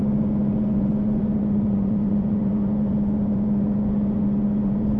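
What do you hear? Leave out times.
Mercedes-Benz O 530 G Citaro articulated bus's diesel engine running under way.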